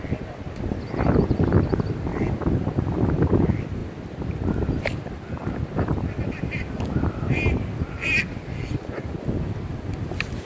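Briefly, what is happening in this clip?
Gusty wind buffeting the microphone, rising and falling in bursts, with a few short calls heard over it.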